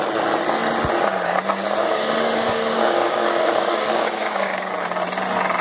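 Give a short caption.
Blender motor in a homemade PVC-tube sander running at speed: a loud, steady motor whine whose pitch sags and recovers a few times.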